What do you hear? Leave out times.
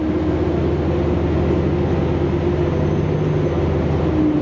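Tosa Kuroshio Railway diesel railcar running, heard from inside the cabin: a steady rumble of engine and wheels on the rails.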